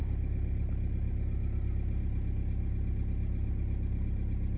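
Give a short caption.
BMW E46 320d's four-cylinder turbodiesel idling steadily at about 1,000 rpm, still cold after a start at −4.5 °C, heard from inside the cabin.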